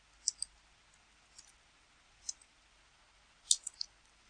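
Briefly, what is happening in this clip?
Keystrokes on a computer keyboard: about ten short, sharp clicks at uneven spacing, singly and in pairs.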